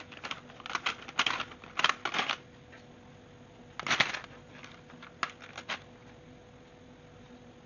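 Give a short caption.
Small plastic beads clicking and rattling against each other and a plastic compartment tray as fingers pick through them and thread them onto elastic cord.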